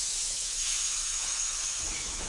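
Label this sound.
subway train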